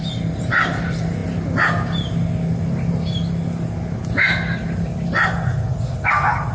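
A dog barking: five short single barks spaced about a second apart, over a steady low hum, with a few faint bird chirps.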